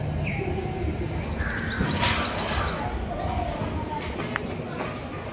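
Birds chirping in the trees: short, high calls that sweep downward, repeated every second or so over a low background murmur, with a brief burst of hiss about two seconds in.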